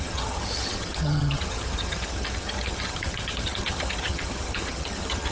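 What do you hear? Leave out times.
Computer keyboard typing: a quick, irregular run of key clicks.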